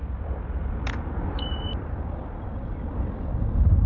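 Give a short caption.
Airbus Beluga XL's twin Rolls-Royce Trent 700 turbofans roaring at takeoff thrust during the takeoff roll and climb-out.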